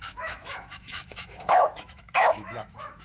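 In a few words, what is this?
dog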